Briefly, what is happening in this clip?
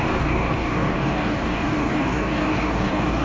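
Crane truck's engine running steadily at idle, a constant low hum while its loader crane holds a lamp post.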